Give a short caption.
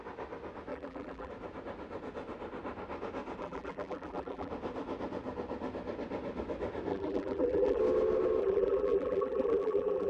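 Steam tank locomotive No. 29, an 0-6-2T, hauling a train towards and past, its exhaust beats growing steadily louder as it nears.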